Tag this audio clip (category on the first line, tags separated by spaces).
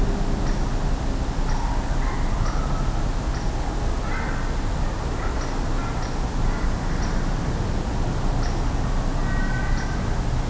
Soundscapes > Nature
alice-holt-forest natural-soundscape sound-installation raspberry-pi Dendrophone weather-data phenological-recording data-to-sound soundscape modified-soundscape artistic-intervention nature field-recording